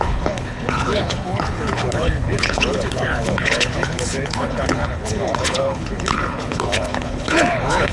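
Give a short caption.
Pickleball paddles hitting the hard plastic ball: sharp pops, one after another in rallies, from this court and neighbouring courts, over a background of players' voices.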